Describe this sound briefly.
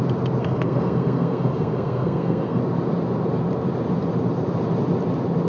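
Steady low hum and rumble of a moving car's cabin, with a few brief faint clicks.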